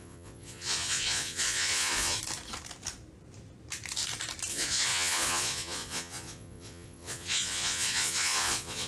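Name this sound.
card pack wrapper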